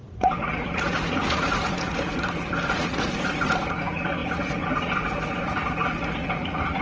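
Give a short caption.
Water running steadily, like a tap running into a sink.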